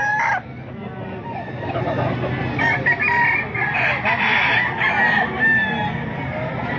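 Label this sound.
rooster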